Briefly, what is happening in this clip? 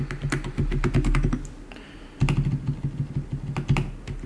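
Typing on a computer keyboard: quick runs of key clicks as a password is entered.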